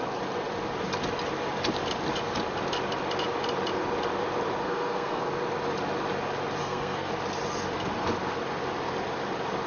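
Car driving steadily on a paved road, heard from inside the cabin: a steady engine hum with tyre noise, and scattered light ticks now and then.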